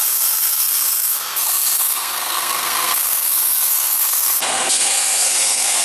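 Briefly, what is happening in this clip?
Benchtop belt sander grinding a wooden axe handle, in several short stretches.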